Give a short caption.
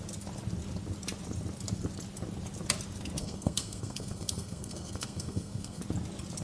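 Campfire wood burning and crackling: irregular sharp pops and ticks over a faint, steady low rumble.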